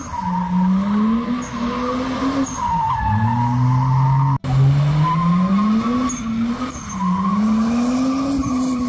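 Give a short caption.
Toyota Mark II's 1JZ-GTE turbocharged straight-six revving hard while drifting.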